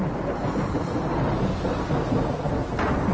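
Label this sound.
rumble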